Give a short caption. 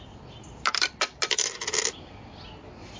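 Coins clinking in a car centre console's coin holder as they are handled in the slots.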